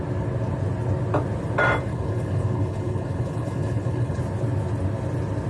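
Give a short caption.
Steady hum of a kitchen range hood fan while chopsticks stir minced garlic frying in oil in a pan.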